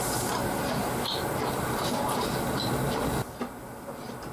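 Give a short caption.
Close-miked eating sounds of a person chewing food: irregular wet clicks and smacks of the mouth.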